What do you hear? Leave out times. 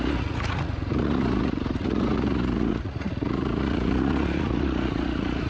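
Off-road motorcycle engine running as it is ridden along a trail.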